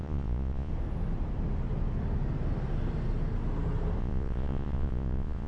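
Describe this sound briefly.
City road traffic: a steady rumble of cars and motorbikes going by.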